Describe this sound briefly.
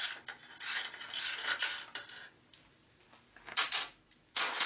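Hand ratchet wrench clicking in fast runs of strokes as the rear exhaust pipe's fasteners are worked loose.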